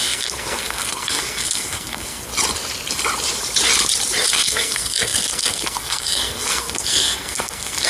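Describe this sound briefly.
Water sloshing and splashing in quick, irregular splashes as several dogs paddle through a lake.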